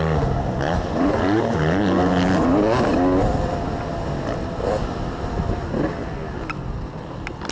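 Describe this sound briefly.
Honda motocross bike's engine revving up and down over and over as it accelerates and shifts gear through the corners and straights of a dirt track.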